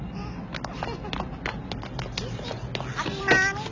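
A scatter of sharp clicks and knocks, then about three and a half seconds in a short, loud, wavering high-pitched cry.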